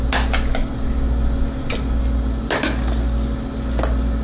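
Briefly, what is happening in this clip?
Spatula clacking against a plastic container and a non-stick pot as pieces of raw chicken are scraped and dropped in for browning.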